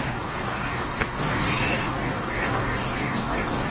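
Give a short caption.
Male Eurasian bullfinch calling: scattered short high chirps.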